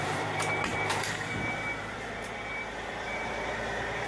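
Steady low drone of a truck's engine running, heard from inside the sleeper cab, with a few light clicks about a second in and a thin high tone that comes and goes.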